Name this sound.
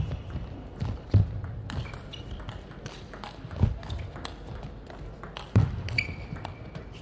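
table tennis ball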